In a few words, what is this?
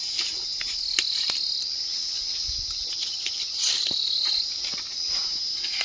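insects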